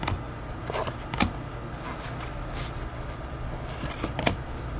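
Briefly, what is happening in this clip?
2021 Topps Series 1 baseball cards being handled and flipped through, with irregular light clicks and rustles, over a steady low hum.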